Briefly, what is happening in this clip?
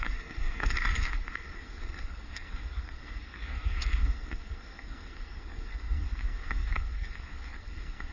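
Wind rumbling on the microphone of a camera worn by a snowboarder riding fast downhill, with the hiss and scrape of the board on snow and scattered knocks.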